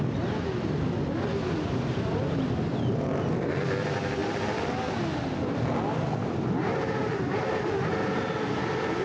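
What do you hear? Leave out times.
A stream of motorcycles riding past one after another, many engines overlapping, their pitch rising and falling as riders rev and pass.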